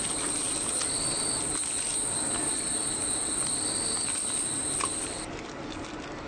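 A steady high-pitched whine over shop background noise, cutting off suddenly about five seconds in, with faint rustles and clicks of plastic-packaged goods being handled.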